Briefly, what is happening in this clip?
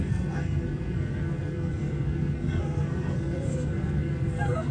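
Steady hum of a Boeing 737-800's cabin on the ground, with a constant high whine running through it, under indistinct passenger chatter.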